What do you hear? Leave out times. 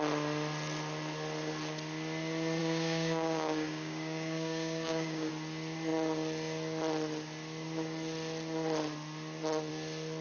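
Vintage Black & Decker 8209 corded electric string trimmer's 4.3-amp motor running with a steady whine.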